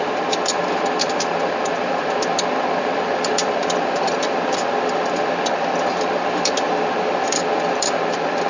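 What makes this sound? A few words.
plastic handling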